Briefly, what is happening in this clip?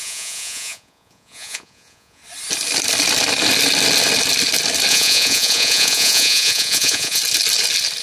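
Cordless drill spinning the bolts inside a homemade PVC-pipe corn sheller, stripping kernels off a cob as a loud, dense rattle.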